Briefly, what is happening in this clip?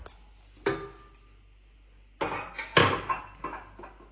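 Dishes and cutlery clattering as food is served: a run of separate knocks and clinks of spoon on pot and plate.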